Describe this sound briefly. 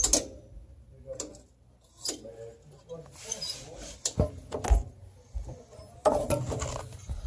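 Hands working inside a pellet stove's cabinet: irregular small metal clicks, knocks and rustles among the wiring and sheet-metal parts.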